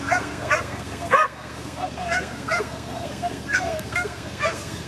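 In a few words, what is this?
dog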